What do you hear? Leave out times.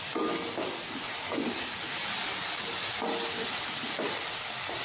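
Sliced chicken breast frying in oil in a non-stick frying pan, with a steady sizzle. A spatula knocks and scrapes against the pan again and again as the pieces are stirred and turned.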